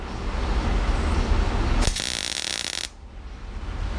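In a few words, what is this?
welder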